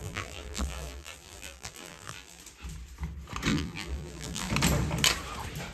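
Small dog fussing at a gate on a wooden floor: scattered clicks and scuffs of its claws and harness, with some soft dog whining.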